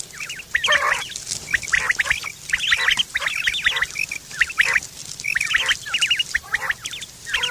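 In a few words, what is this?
quail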